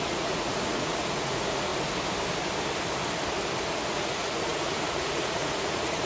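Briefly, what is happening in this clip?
Steady rushing of churning, foaming water, a constant even noise with no breaks.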